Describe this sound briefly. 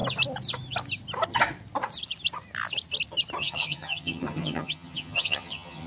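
A flock of chicks peeping rapidly and continuously as they feed, their beaks tapping on the concrete floor.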